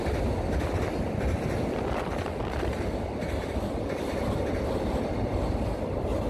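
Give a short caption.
Container freight train passing on a steel girder bridge, its wheels clattering over the rail joints in a steady clickety-clack over a low rumble.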